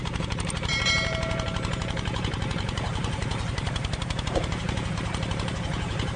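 Stationary pump engine chugging steadily at a rapid, even beat, as it drives a small water pump. A bell-like ding sounds about a second in.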